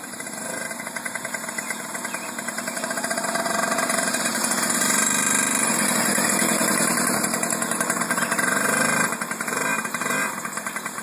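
Small youth dirt bike's engine running as it rides past: it grows louder, is loudest five to seven seconds in as it passes close by, then fades away.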